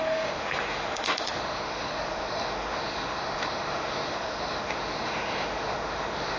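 Insects chirping in a steady high-pitched drone, with a quick run of four sharp clicks about half a second in.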